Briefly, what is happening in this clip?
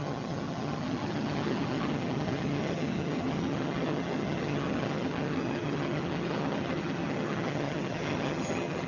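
Double-stack intermodal container cars rolling past at track speed: steady, loud noise of steel wheels running on the rails, with a few brief thin tones from the wheels now and then.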